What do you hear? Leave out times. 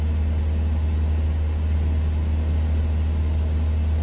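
Cessna 172's piston engine and propeller droning steadily in flight, a deep, even hum with a constant rush of noise over it.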